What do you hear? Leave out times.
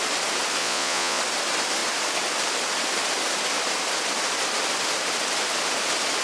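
Mountain river rushing over rapids and small cascades: a steady, unbroken roar of tumbling water.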